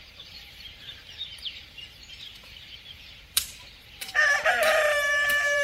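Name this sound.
rooster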